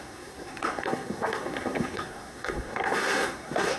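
Close handling noises: an irregular string of sharp clicks and knocks, with a brief rustling or splashing burst about three seconds in.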